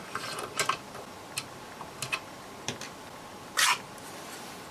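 Small clicks and light scrapes of an aluminium amplifier case and its circuit board being handled as the board is slid out of the case, with one louder click about four seconds in.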